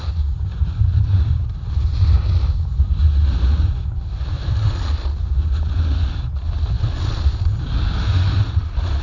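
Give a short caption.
Wind rumbling on the microphone of a pole-held action camera as a snowboard slides down a groomed piste.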